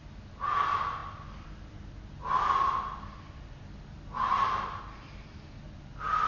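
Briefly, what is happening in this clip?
A man breathing hard while holding a plank.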